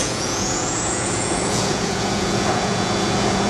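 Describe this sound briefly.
Acer AGS-2040AHD automatic surface grinder running, a steady mechanical hum with several constant whining tones.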